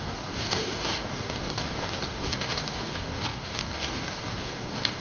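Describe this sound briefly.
Paper crinkling and crackling between the fingers as a narrow folded paper strip is pinched and creased. Soft, scattered crackles.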